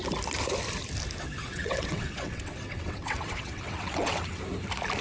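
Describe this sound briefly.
A hooked bass being reeled up beside a small aluminium boat.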